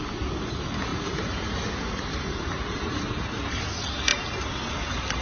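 Steady low background rumble, with a few faint clicks about three and a half to four and a half seconds in.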